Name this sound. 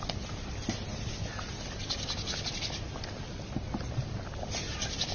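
rooster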